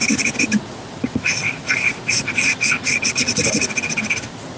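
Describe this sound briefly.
A pencil scratching across paper laid on an inked acrylic plate, drawing a trace monoprint.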